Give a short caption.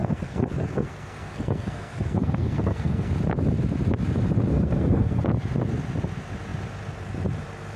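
Strong gusty wind buffeting the microphone.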